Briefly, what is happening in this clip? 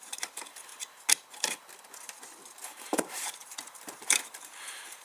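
Irregular small clicks and taps as the throttle mechanism is wiggled and pushed into the body of a Victa plastic lawn mower carburettor.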